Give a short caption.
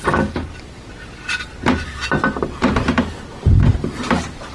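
Hand abrasion of a small metal toy boat: spells of rasping file and sandpaper strokes.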